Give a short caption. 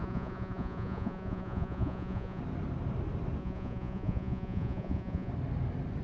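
Steady low engine rumble of a running vehicle.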